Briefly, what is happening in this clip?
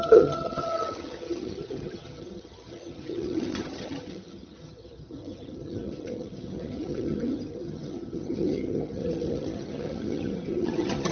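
A flock of domestic pigeons cooing, a continuous overlapping low murmur.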